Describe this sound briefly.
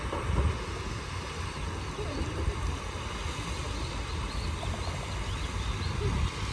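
Wind buffeting the microphone as a low rumble over a steady, even outdoor hiss, with a few faint, short high chirps scattered through.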